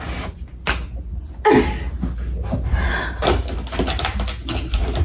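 A single click, then a sharp knock, followed by faint irregular clicking and tapping.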